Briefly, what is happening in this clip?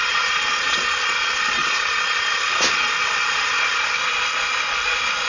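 Electric hydraulic pump of a scale-model Volvo L220E wheel loader whining steadily as the lift arms work.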